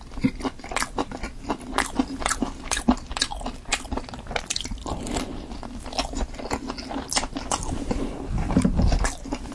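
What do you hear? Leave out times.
Close-miked chewing and biting of Korean blood sausage (sundae), a dense run of small mouth clicks and smacks.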